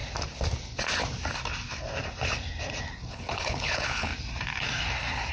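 Soft, scattered rustles and light taps of a paper sticker book being handled and its pages moved.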